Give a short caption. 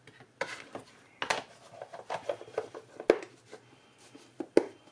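Plastic storage box being closed and handled.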